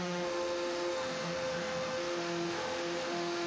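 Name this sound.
hand blender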